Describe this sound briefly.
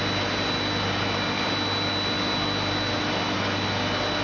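Steady machinery noise in a hot-coil spring forging plant, an even roar with a constant high whine and a low hum, unchanged throughout.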